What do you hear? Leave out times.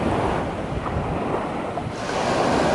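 Small ocean waves breaking and washing up onto a sandy beach.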